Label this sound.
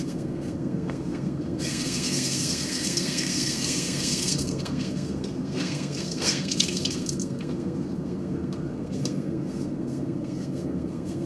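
water tap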